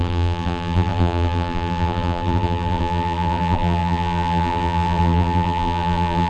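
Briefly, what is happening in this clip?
A 6000 W 72 V electric motor on a mini bike whining and rising in pitch under full-throttle acceleration.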